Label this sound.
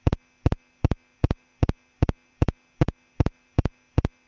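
click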